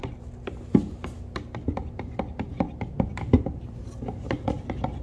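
Wooden stir stick scraping and knocking against the sides of a plastic mixing cup while stirring paint: a steady run of short ticks, several a second.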